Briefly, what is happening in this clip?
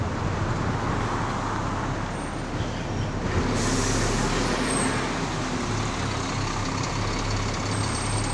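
Bus engine running with a steady low hum.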